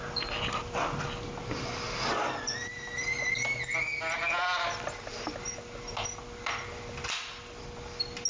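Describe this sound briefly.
Built-in crank cocking device on a Barnett Quad 400 crossbow being wound to draw the string back to the latch, with repeated light clicks from the mechanism.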